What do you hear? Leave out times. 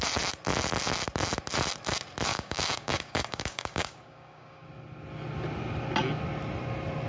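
Multipro MIG welder arc burning solid wire under CO2 shielding gas.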